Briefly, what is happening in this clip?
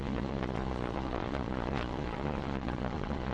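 Steady, loud wind noise on the microphone of a bicycle moving at race speed, with a few faint clicks.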